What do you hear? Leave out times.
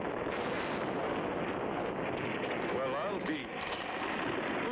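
Several voices whooping and yelling in short rising-and-falling war whoops, over the steady running of an old truck's engine.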